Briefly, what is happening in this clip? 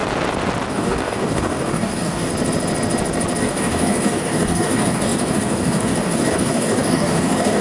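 Bell 206 JetRanger helicopter in flight, heard from inside with the doors off: steady, loud rotor and single-turbine engine noise mixed with wind rush.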